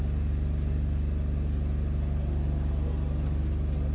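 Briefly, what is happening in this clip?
Double-decker bus's engine idling while the bus stands still, a steady low hum and rumble heard from the upper deck.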